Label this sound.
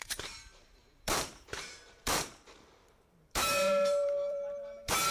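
pistol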